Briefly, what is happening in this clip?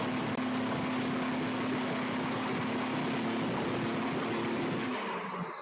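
ThermoCook Pro's blades running at high speed, chopping lemongrass, ginger, garlic and onion into a spice paste, with a steady motor hum.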